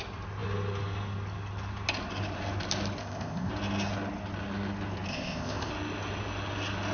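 Electric swing-gate operator motor running with a steady low hum as the wrought-iron entrance gate swings open, starting about half a second in after a light click, with a couple more faint clicks.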